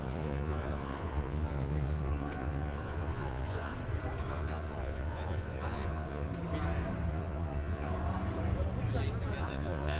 Friedrichstraße, Berlin, Deutschland - sound of demonstration
Friedrichstr. Berlin, sound of 1000s of people in the street, during a demonstration about climate change
(Sony PCM D50, Primo EM172)
Berlin, Germany, 1 December 2018